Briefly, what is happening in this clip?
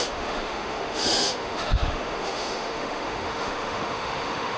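Walking on a dirt forest trail: a steady rushing outdoor noise throughout.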